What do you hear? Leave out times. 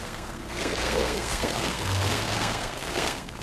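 Thin plastic bags crinkling and rustling as they are opened and handled by plastic-gloved hands, in several loud swells.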